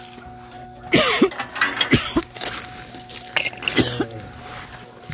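A person coughing several times: sharp coughs about a second in, around two seconds in and around four seconds in, over a steady low hum.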